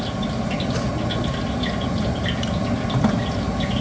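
Steady hiss of a gas burner, with scattered small crackles and pops from oil heating in a kadhai.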